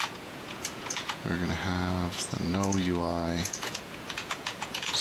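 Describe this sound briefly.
Typing on a computer keyboard, spurts of quick key clicks.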